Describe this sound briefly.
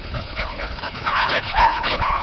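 A dog panting on a leash.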